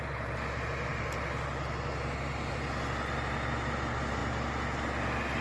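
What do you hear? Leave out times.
Shantui SD16 crawler bulldozer's diesel engine running steadily as the dozer pushes soil and brush, with a constant low drone.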